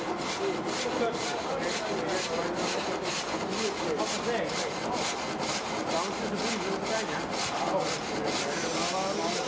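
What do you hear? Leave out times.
Windmill's reciprocating frame saw cutting a log.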